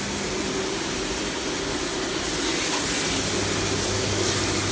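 Steady hiss of food sizzling in a frying pan, with a faint steady hum under it, growing a little louder towards the end.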